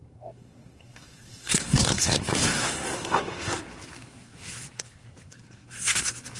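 Handling noise from a handheld camera being fumbled: fingers rubbing and knocking on the body close to the microphone. It comes as loud rustling scrapes and bumps from about two seconds in, then a shorter burst near the end.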